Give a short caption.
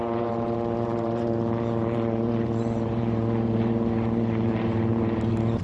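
Propeller engine of a biplane flying overhead, a steady drone that slowly falls in pitch.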